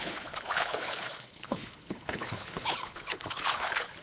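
A hooked bass thrashing at the surface beside the boat: a run of loud, irregular splashes that stops suddenly about four seconds in, as the fish is lifted from the water by its jaw.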